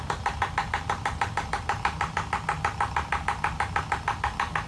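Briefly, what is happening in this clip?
High-voltage apparatus driving a glowing Lenard ray tube: its spark discharge or interrupter makes a rapid, perfectly even clicking, over a steady tone and a low hum.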